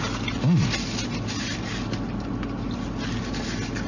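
A man with his mouth full of burger gives two short "mmm" hums of enjoyment within the first second, each rising then falling in pitch, the second louder. Soft chewing follows.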